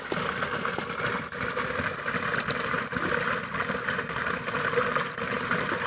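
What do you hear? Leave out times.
Small forest spring trickling steadily over leaves and stones.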